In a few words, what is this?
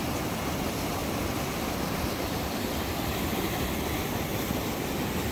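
weir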